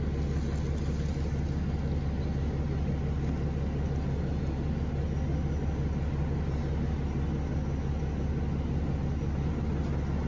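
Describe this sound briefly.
Cummins ISL9 diesel engine of a 2011 Orion VII 3G transit bus.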